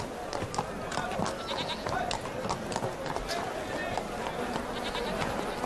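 Background ambience: a steady hiss with many scattered light clicks and knocks, and a few faint animal calls.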